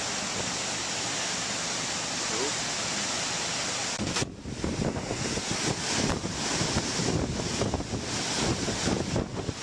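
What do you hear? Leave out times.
Steady roar of a flood-swollen river rushing through rapids.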